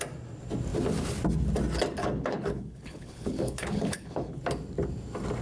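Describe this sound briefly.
Hand-tool work on a table saw's caster mounting: irregular metallic clicks, knocks and rattles as the reversed casters are fastened to the base.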